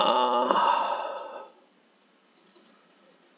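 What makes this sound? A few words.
voice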